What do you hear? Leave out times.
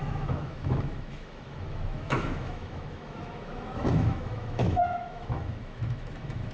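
Electric walk-behind pallet jack driving across the shop floor, its drive motor whining and sliding up and down in pitch, with a few clanks from the forks.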